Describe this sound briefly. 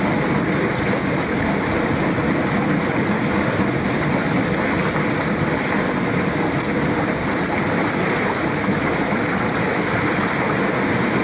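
Iron feathering paddle wheel with eccentric-driven paddle arms turning, driven by an electric motor: a steady mechanical running noise of its linkages and bearings, with no pauses or changes.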